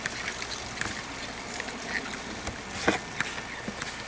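Steady outdoor background noise with a low hum, a few faint short chirps and one sharp knock about three seconds in.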